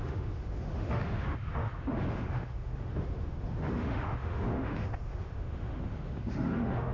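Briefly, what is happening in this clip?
Wind buffeting the camera microphone of a skier running downhill, a heavy steady rumble.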